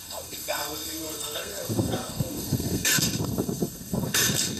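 Metal clinking and scraping as a thin steel rod works inside the bore of a heavy steel hydraulic-jack housing, with two sharp metallic knocks about three and four and a half seconds in.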